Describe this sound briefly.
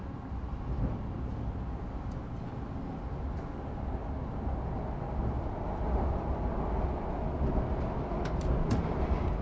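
Interior of an electric passenger train running between stations: a steady rumble of wheels on rail with a faint whine.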